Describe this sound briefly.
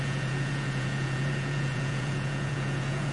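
Steady low mechanical drone with constant high whining tones over it, unchanging throughout.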